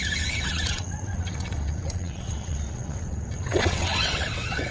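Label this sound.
fish splash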